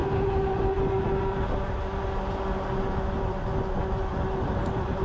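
Delfast electric bike's hub motor whining at one steady pitch while cruising, over road rumble and wind buffeting on the microphone.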